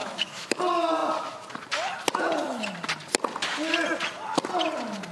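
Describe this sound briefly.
Tennis rally on a clay court.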